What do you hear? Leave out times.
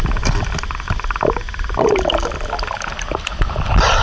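Muffled underwater sound of water and gurgling bubbles against the microphone, with a constant low rumble. Several loud sudden knocks and bubbly rushes break through.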